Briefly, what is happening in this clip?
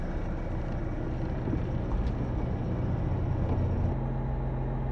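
Fishing boat's engine running steadily under way, with the rush of water from the hull and wake.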